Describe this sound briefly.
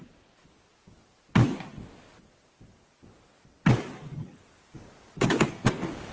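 A handful of sharp, short knocks picked up over a video-call microphone.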